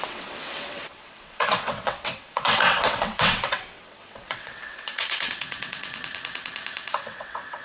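Portable butane gas stove being lit: a clatter of irregular knocks and clicks from the control knob and pot, then a rapid, even run of igniter clicks, about ten a second for some two seconds.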